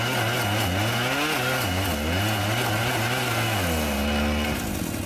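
Engine-driven abrasive rail saw cutting through a steel rail, the cut made to release the rail's stress during destressing. The engine speed wavers up and down under load, with a steady high whine above it, and drops to a lower, steady pitch about four seconds in.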